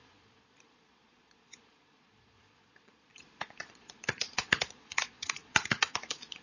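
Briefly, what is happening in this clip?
Typing on a computer keyboard as an email address is entered.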